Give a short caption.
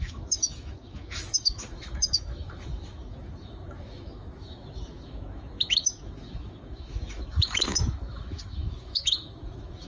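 Female European goldfinch calling: short, high chirps repeated irregularly, often in quick pairs or clusters, which the owner takes for anger at the camera.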